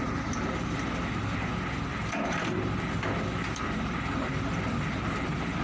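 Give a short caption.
Truck engine running steadily beside a parked container trailer.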